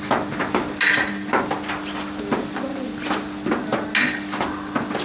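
Foil fencing: thin steel blades clinking against each other and the fencers' shoes tapping on the piste, with two sharp blade clashes, one about half a second in and another about three seconds later, over a steady low electrical hum.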